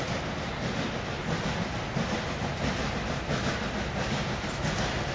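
Steam locomotive hauling a passenger train just after starting away, its exhaust beats in an even, quick rhythm of about four to five a second over a steady low rumble.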